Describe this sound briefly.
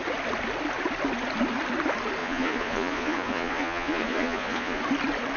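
River water rushing steadily over shallow rapids, a continuous even roar of flowing water.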